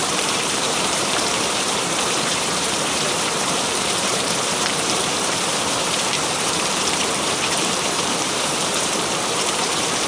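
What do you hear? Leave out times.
Steady rain falling: an even hiss made of many small drop ticks, unchanging throughout.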